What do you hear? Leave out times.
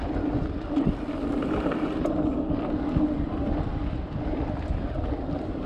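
Riding noise of an electric mountain bike on a dirt trail: wind buffeting the microphone and tyres rumbling over the ground, with a steady hum running through it and a few small knocks.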